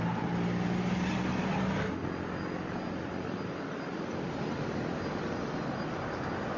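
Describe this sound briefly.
Road traffic with heavily loaded diesel trucks passing.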